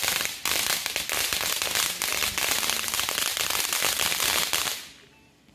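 Ground firework fountain spraying sparks: a dense, loud, rapid crackle over a rushing hiss, dying away about five seconds in.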